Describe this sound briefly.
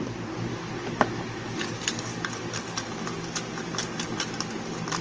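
Stirring in a small plastic measuring cup.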